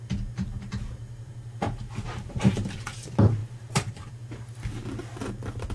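A few light clicks and taps of things being handled on a desk, with one louder knock about three and a half seconds in, over a low steady hum.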